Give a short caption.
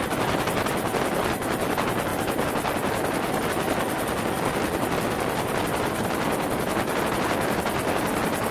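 UH-1 Huey helicopter in flight, heard from inside the cabin at the open side door: steady, loud rotor and engine noise mixed with rushing air.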